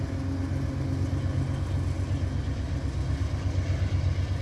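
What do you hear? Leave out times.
Diesel engine of a GE Dash 9 locomotive passing close by with a strong low drone. The drone fades slowly as the train's freight wagons roll past on the rails.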